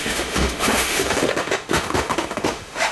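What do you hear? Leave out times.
Large cardboard boxes being shifted and handled, a run of short knocks and rustles.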